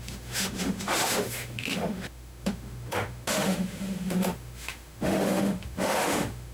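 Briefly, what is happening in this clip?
Small neodymium magnetic balls clicking, clattering and scraping against each other as they are pried apart and snapped into chains by hand.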